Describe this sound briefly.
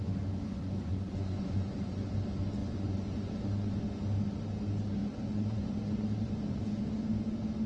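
Inside a YuMZ-T2 trolleybus.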